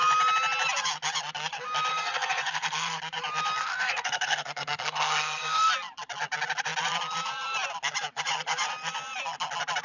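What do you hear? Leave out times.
Several domestic geese honking over and over at close range, short calls that bend slightly upward, one after another almost without a break.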